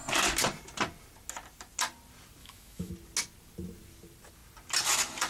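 Plastic clicks and clatter as a Philips VCR-format cassette is put into the top-loading cassette holder of a Philips N1700-type video recorder and the holder is pressed down. A few short clunks come about two and a half to three and a half seconds in, and a brief rustle comes near the end.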